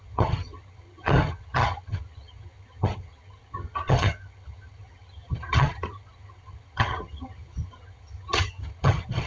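A string of about eleven irregular knocks and thuds from trading cards and a sealed cardboard card box being handled and set down on a tabletop, three of them close together around nine seconds in.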